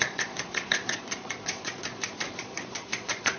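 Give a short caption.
One-handed clapping.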